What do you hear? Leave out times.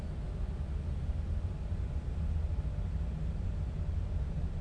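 Cockpit noise of an Airbus A220 on its takeoff roll: a loud, steady low rumble of the engines at takeoff thrust and the wheels running on the runway.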